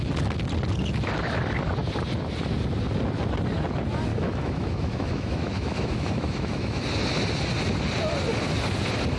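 Wind buffeting the phone's microphone in a steady low rumble, over the continuous rush of surf washing up the beach.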